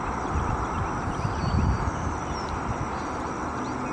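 Outdoor background noise at a marsh pond: a low, uneven rumble with a few brief swells, and faint high-pitched chirps in the distance.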